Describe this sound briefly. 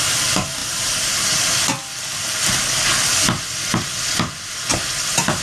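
Minced meat sizzling as it fries in a stainless steel pot, stirred and broken up with a plastic utensil that clacks irregularly against the pot.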